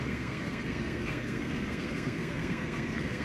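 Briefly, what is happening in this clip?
Steady rushing and rumbling noise of storm wind and heavy seas heard on board a ship.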